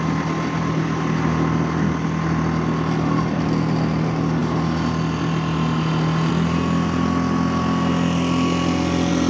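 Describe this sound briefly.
New Mercury 2.5 hp four-stroke outboard running steadily under way, pushing a small duck boat at cruising throttle while it is being broken in, with water hiss from the hull and wake.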